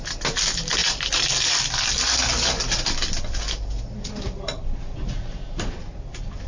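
Foil wrapper of a Panini Prizm Collegiate Draft Picks trading-card pack crinkling as it is torn open, a dense crackle in the first few seconds. After that come softer rustling and light clicks as the cards are handled.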